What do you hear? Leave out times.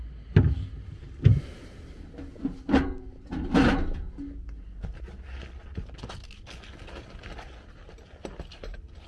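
Hands working on a sheet-metal HVAC blower housing and its blower wheel: irregular knocks, clanks and rubbing of metal parts.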